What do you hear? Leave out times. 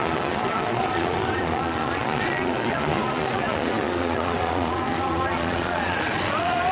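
Dirt-track modified race cars' V8 engines running and revving as the cars circle the oval, heard from the grandstand, with people's voices mixed in.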